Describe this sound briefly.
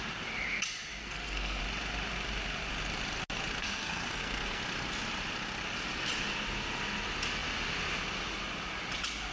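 Go-kart engines running steadily during an indoor kart race. A few sharp knocks break through.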